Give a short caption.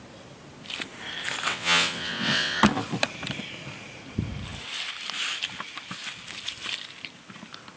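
Folding knives being set down and shifted on a wooden table: a few light clicks and knocks.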